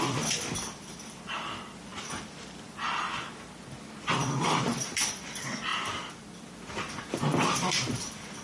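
English Bull Terrier making short bursts of noisy play vocalising, about six in all, while tugging hard on a rubber toy. A couple of sharp clicks come through as well.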